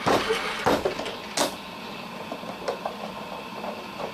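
Three sharp knocks within the first two seconds, then faint irregular ticks: a hand screwdriver and wooden toolbox parts being handled as a screw is driven by hand into the wooden side panel.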